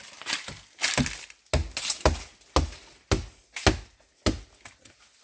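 Repeated chopping strikes into hard palm wood, about seven sharp blows roughly half a second apart.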